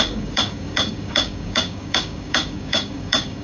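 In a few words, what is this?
metronome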